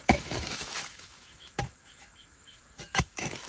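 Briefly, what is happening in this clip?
Metal hoe chopping into soil around cassava roots.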